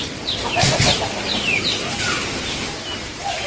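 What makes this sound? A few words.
bird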